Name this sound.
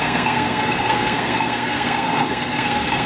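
lathe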